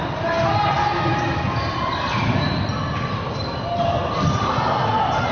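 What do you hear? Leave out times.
A basketball being dribbled and bounced on a gym's hardwood floor during a game, under a steady babble of many overlapping voices from players and spectators in the hall.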